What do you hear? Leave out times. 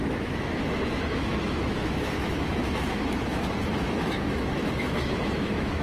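Ferromex freight train of boxcars rolling past at trackside: a steady, loud rumble of steel wheels on rail.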